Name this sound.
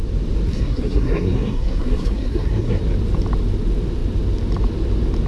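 car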